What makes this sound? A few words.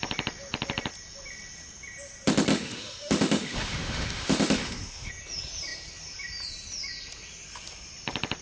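gunfire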